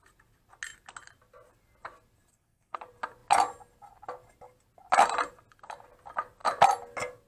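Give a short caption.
Clinks and knocks of metal parts being handled as the air cleaner cover comes off the generator's small engine and the mesh filter element is lifted out.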